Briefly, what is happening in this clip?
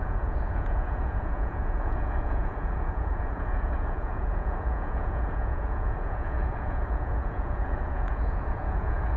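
Freight train cars rolling steadily past on the rails: a continuous, loud noise of steel wheels on track with a deep low rumble.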